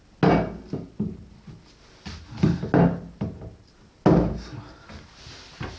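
Aluminium Zündapp engine crankcase half being handled on a wooden workbench: a series of sharp knocks and clunks as it is moved and set down, the loudest about half a second in and about four seconds in.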